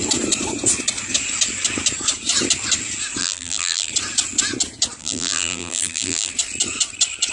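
Little black cormorant chicks begging at the nest: a rapid, uneven series of short, high clicking calls, about four or five a second.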